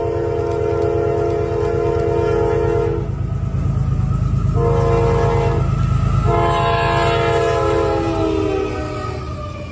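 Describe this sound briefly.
Approaching CSX freight locomotive's multi-note air horn sounding the grade-crossing signal of long, long, short, long, over a growing rumble of the train; the horn chord drops in pitch as the locomotive reaches the crossing.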